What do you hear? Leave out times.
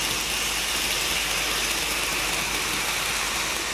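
N gauge model trains running on the layout: a steady hiss and rumble of small motors and wheels on the track.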